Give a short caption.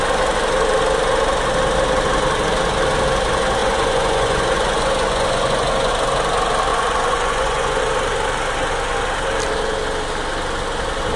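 Mitsubishi 4B11 2.0-litre MIVEC DOHC 16-valve inline-four idling steadily under an open hood.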